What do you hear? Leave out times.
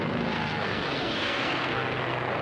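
Propeller aircraft flying past low.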